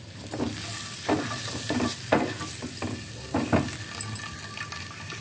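Boiled eggs frying in oil and spice masala in a frying pan, a steady sizzle, while a wooden spatula stirs and turns them, scraping and knocking against the pan several times.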